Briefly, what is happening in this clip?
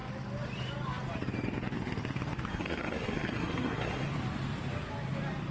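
Street traffic: the engines of motorcycles and motorcycle-sidecar tricycles running steadily and swelling as they pass close by, with people talking among them.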